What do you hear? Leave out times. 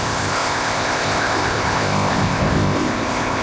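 Cappellotto CapStreet road vacuum truck working.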